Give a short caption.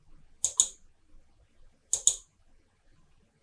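Computer mouse clicking.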